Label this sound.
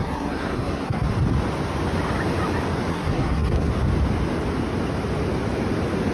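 ocean waves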